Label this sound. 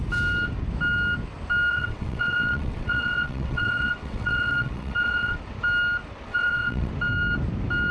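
backup alarm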